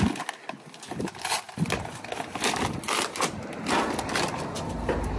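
A paper bag of barbecue charcoal being torn open and handled: irregular sharp crackling and crinkling of the paper, loudest just at the start.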